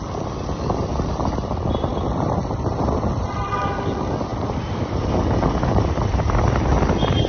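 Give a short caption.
Bajaj Pulsar motorcycle riding at speed.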